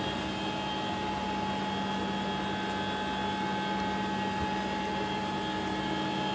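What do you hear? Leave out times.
Steady hum of space station cabin ventilation and equipment, with several constant tones.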